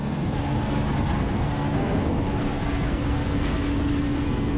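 Outboard motor of a small boat running steadily at speed, with a held engine tone over the rush of water spray off the hull and wind.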